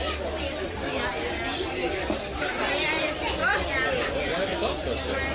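Background chatter of many overlapping voices, with one sharp click a little under two and a half seconds in and a steady low rumble underneath.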